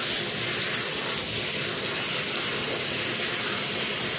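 Water running steadily from a handheld shower sprayer, spraying onto a wet dog's coat and into the bathtub.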